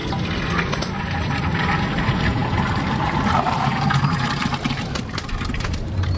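Thick, soft-boiled chana dal and wheat mash pouring and sliding out of an aluminium pot into a large pot of beef korma: a steady wet gushing with a few light knocks.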